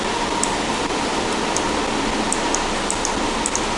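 Steady background hiss and hum, like a fan or room noise, with a faint steady tone and about a dozen faint, short, high ticks scattered through it.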